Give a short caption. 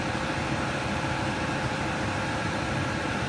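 PVC cable extrusion line running: a steady hum of motors and drives, with several constant tones over even machine noise.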